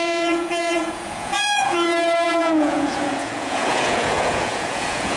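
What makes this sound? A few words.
train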